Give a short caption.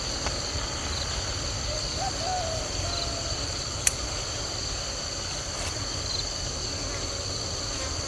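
Steady chorus of insects chirring in two high-pitched bands, with a couple of sharp ticks.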